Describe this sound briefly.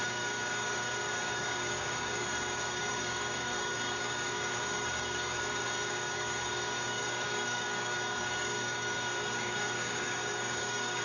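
Metal lathe running steadily while a carbide insert takes light cuts along thin 316 stainless rod, turning a long tapered point. It is a steady machine sound with several whining tones.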